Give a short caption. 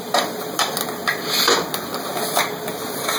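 Small toy bulldozer being pushed through crumbly dig-kit dirt in a plastic bin: soft scraping with scattered sharp clicks and taps of chunks and plastic knocking together.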